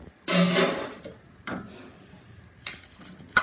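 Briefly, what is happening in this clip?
Perforated stainless-steel ladle clinking and scraping against a steel kadai several times, each knock ringing briefly, as fried boondi is scooped out of the hot oil and left to drain.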